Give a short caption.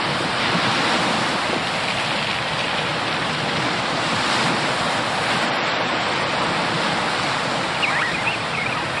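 Sea surf breaking on a shore, with wind: a steady rushing noise.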